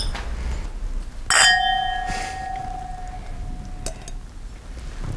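Wine glasses clinked together in a toast: one sharp clink about a second in, then a clear ringing tone that fades away over about three seconds.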